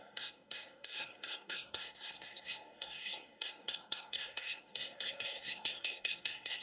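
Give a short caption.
A utensil stirring body wash and shower cream in a ceramic bowl: fast, repeated scraping and clinking against the sides of the bowl, with a few short pauses.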